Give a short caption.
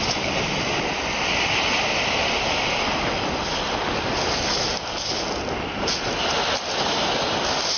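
Strong wind buffeting the microphone in a loud, gusty rumble, over waves breaking on a pebble lakeshore.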